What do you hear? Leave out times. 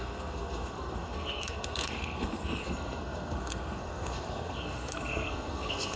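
Honeybees buzzing as a steady hum around an open hive.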